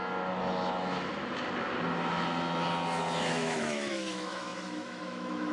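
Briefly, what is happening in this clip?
Racing car engine running at high revs with a steady note.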